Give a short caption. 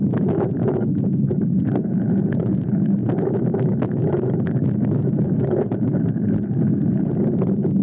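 Steady wind rush and rumble on the microphone of a camera carried on a moving mountain bike, with the bike rattling over a dirt trail and occasional knocks from bumps.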